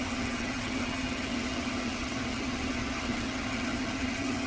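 Hot air rework station blowing at full fan, a steady airy hiss with a constant low hum.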